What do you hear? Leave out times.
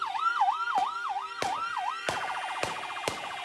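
Celebratory gunfire.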